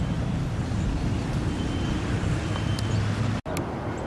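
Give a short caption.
Outdoor ambience: a steady low rumble with hiss and a few faint high chirps.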